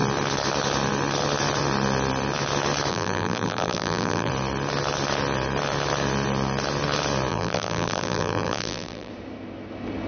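MAG welding arc running a vertical-up weld: a steady, dense crackling with a low hum underneath. It cuts off suddenly about eight and a half seconds in as the arc is stopped.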